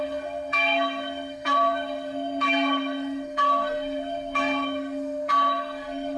Cuines, the bells, 7am.
Minidisc recording from 1999.